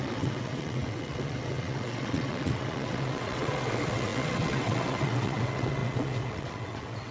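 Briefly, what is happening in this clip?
Trenitalia ETR 104 'Pop' electric multiple unit passing and pulling away, its wheels clicking over the rail joints.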